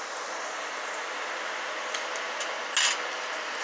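A single sharp click about three seconds in, with a few faint ticks, as a small metal enamel pin is worked off its backing by hand, over a low steady room hiss.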